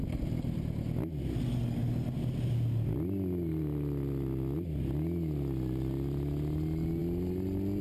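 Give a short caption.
Motorcycle engine under way, heard from the bike itself with heavy wind rush on the microphone.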